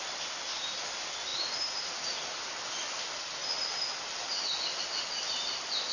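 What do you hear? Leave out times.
Steady hiss of background noise.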